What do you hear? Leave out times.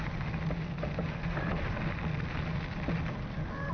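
Steady wind rumble buffeting the microphone of a camera on the move, a heavy low roar with no break.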